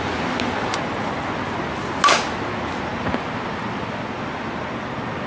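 A softball bat hits a pitched ball once, about two seconds in: a sharp ping with a short ring. Two faint clicks come before it, and steady wind noise runs underneath.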